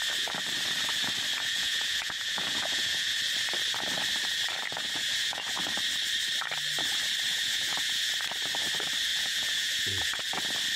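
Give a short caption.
A steady, high-pitched insect chorus, with scattered faint clicks and ticks.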